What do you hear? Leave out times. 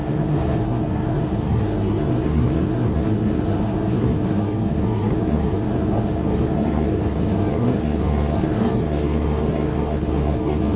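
Cessna 172SP's four-cylinder Lycoming IO-360 engine and propeller running steadily at cruise power, heard from inside the cabin.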